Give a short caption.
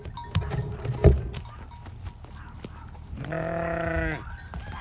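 Sheep bleating close by: three calls.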